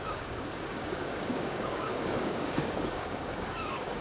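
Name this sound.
wind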